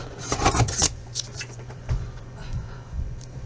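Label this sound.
cardboard box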